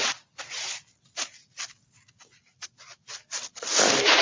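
Rustling, rubbing and scraping handling noise right against the microphone, in a string of short bursts with scattered clicks and a longer, louder scrape about three and a half seconds in.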